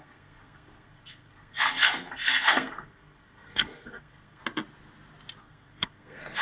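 Handling noise: two short bouts of rubbing about two seconds in, a few light clicks, and another brief rub near the end.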